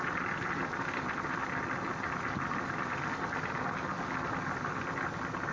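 Steady crackling sizzle, like oil frying in a hot pan, with one low knock of a knife on a plastic cutting board about two seconds in.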